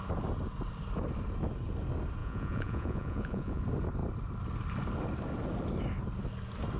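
Outboard motor running steadily at trolling speed, with wind buffeting the microphone and choppy water splashing against the hull.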